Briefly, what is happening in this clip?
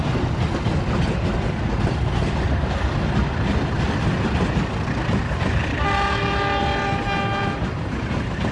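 Economy-class passenger coaches of a departing train rolling past on the rails: a steady heavy rumble with wheel clatter.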